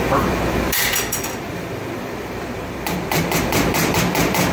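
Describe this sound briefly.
Immersion blender motor running.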